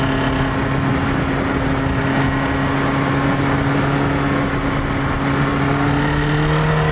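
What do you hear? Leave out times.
Honda CBR sport bike engine running at speed with wind rushing past.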